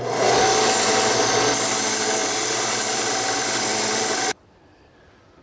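Small benchtop belt sander running with a steel motor-shaft adapter held against the belt to sand off surface rust: a steady whirring grind that cuts off suddenly about four and a half seconds in.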